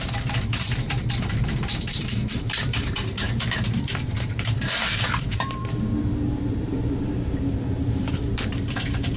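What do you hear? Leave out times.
Metal clinking and knocking of hand work as a Honda K24 engine is fitted to a CD009 transmission through an adapter plate.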